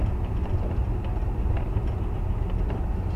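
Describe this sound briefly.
Ford Raptor pickup crawling along a rough, narrow trail: a steady low engine and tyre rumble, with scattered brief scrapes and knocks of brush dragging along the truck's sides.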